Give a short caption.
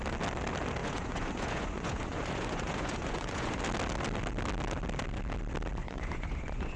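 Motorcycle engine running at road speed under loud wind rushing and buffeting on the microphone, the wind rumble and crackle covering most of the engine's low drone.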